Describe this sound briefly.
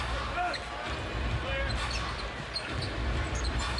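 Basketball dribbled on a hardwood court, a run of low bounces, over a steady arena crowd murmur.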